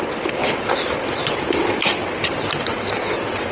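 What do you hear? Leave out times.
A person eating close to the microphone: chewing and crunching mutton small intestine with raw onion and cucumber. It comes through as a string of irregular sharp clicks and smacks, a few of them much louder.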